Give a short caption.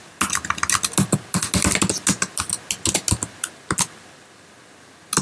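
Typing on a computer keyboard: quick runs of keystrokes in several bursts, with short pauses between them.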